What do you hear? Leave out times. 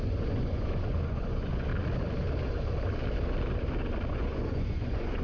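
Wind rushing over an action camera's microphone and tyres rumbling on gravel and dirt as a mountain bike rides fast downhill.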